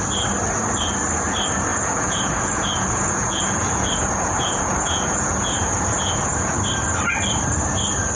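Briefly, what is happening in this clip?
Jamaican croaking lizard (Aristelliger praesignis), a gecko, calling.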